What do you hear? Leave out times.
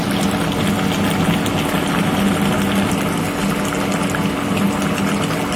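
Pork curry with potatoes bubbling and sizzling in a cooking pot: a steady watery hiss over a steady low hum.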